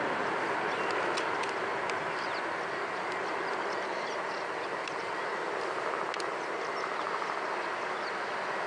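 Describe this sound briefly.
Airbus A320-232's twin IAE V2527-A5 turbofans at high thrust as the jet rolls away down the runway on takeoff: a steady rushing jet noise that slowly fades.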